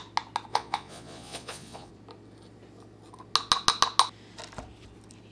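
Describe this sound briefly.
Glass jars, a measuring spoon and metal measuring cups clinking and knocking on a wooden counter as baking ingredients are measured out, in scattered clusters of sharp taps, over a faint steady hum.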